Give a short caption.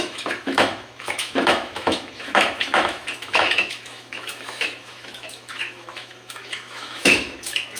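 Eating by hand from steel plates: fingers mixing and scooping rice against the metal.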